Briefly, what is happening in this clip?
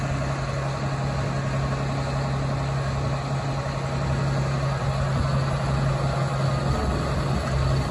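Diesel engine of a Cat 320E L tracked excavator running steadily as the boom and tiltrotator bucket are worked.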